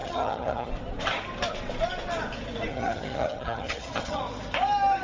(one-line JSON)
{"title": "Gestosa, Vinhais (PT). after the concert, drunk people singing (A.Mainenti)", "latitude": "41.88", "longitude": "-7.15", "altitude": "713", "timezone": "Europe/Berlin"}